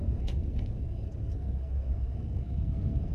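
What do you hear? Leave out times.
Fishing boat's engine running steadily: a low rumble with a faint steady whine above it and a few light ticks.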